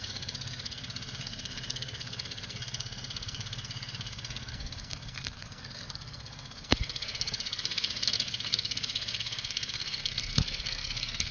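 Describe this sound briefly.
A small boat's engine idling steadily with a low hum.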